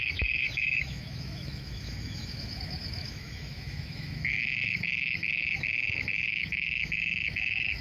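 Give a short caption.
Frogs calling from rain-flooded fields.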